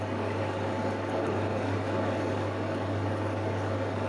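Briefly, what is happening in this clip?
Dishes and cutlery clinking.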